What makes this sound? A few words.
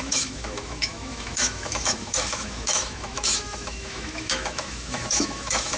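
stirring pan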